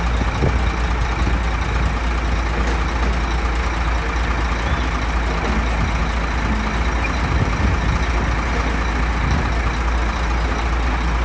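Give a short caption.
Heavy diesel construction machinery running steadily with a deep, continuous rumble.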